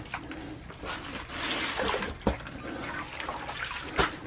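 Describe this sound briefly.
Water sloshing and splashing in an ice-fishing hole in irregular bursts as a hooked brook trout is fought up toward the net.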